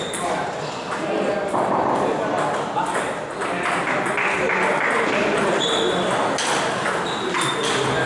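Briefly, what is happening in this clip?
Table tennis ball clicking repeatedly off rubber paddles and the table during rallies, with more ping-pong clicks from neighbouring tables. Background crowd chatter fills the hall.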